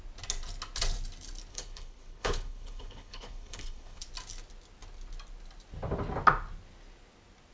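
Scattered small clicks and taps from handling a duplex electrical outlet and fitting hooked copper wire ends onto its brass terminal screws. A brief, louder sound comes about six seconds in.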